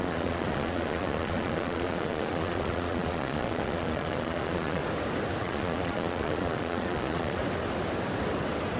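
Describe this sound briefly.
Creek water flowing steadily: an even, unbroken wash of water noise that holds the same level throughout.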